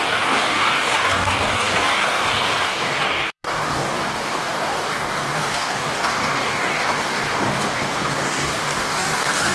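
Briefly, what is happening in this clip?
00 gauge model trains running around the layout's track, a steady mechanical running noise of wheels and motors.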